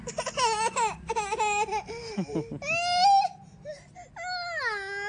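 Domestic cat meowing, about six meows in a row, several of them long and wavering down and up in pitch.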